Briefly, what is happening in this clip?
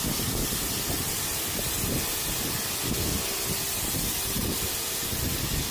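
Kärcher electric pressure washer running: a steady hiss of the water jet from the spray lance over the steady hum of the pump motor, as the jet is played over tiles and a metal surface.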